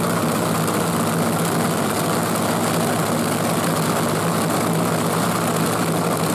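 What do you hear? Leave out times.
Wright nine-cylinder radial aero engine running steadily on a test stand with its propeller turning.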